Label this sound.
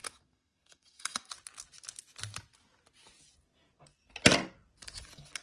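card pack wrapper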